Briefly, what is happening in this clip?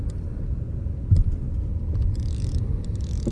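Uneven low rumble of wind on the microphone.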